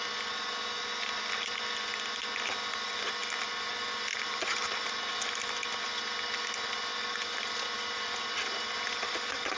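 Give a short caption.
Scattered light clicks and taps of a small screwdriver and hands working on a plastic boombox case with a Bluetooth decoder panel set into it.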